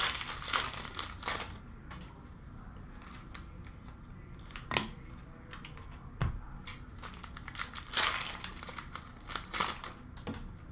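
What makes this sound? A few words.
card pack wrapper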